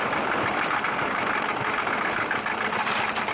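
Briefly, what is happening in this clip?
Alpine coaster sled running down its tubular steel track: a steady, loud rumble and rattle of the wheels on the rails, with a faint hum that comes and goes.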